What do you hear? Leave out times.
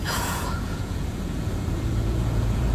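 A person's short, sharp breaths, several in a row, over a steady low background hum.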